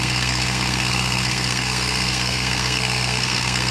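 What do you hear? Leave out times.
Engine-driven air compressor running steadily under load, with a strong steady hiss of compressed air jetting from a hose wand and blasting dust off the ground.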